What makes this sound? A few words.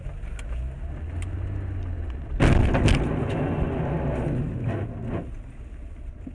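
car crash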